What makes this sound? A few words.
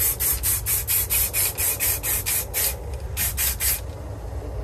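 spray can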